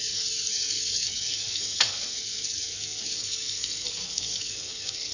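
Butter and a little oil sizzling as the butter melts in a nonstick wok: a steady frying hiss, with one sharp click about one and a half seconds in.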